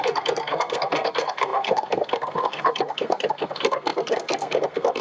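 Electric vertical anchor windlass running, hauling in anchor chain, with a rapid, continuous clatter of chain links over a motor hum. It cuts off abruptly at the end.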